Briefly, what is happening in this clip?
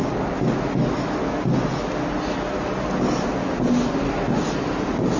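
Pen drawing on an interactive display screen: scattered soft taps as the tip meets the surface, with faint scratchy strokes between them.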